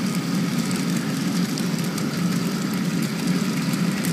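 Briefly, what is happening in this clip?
Model train of covered hopper cars rolling along the track.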